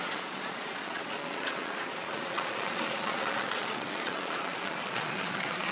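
H0-scale model Peter Witt trams running on their layout track, with faint irregular clicking from the wheels over rail joints and turnouts. A faint steady whine runs underneath.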